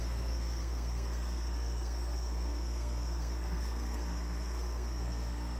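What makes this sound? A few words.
car engine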